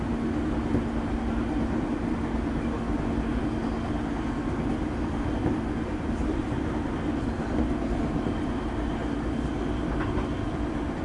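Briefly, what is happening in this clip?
JR East 205 series electric train running between stations: a steady rumble of wheels on rail and traction motors.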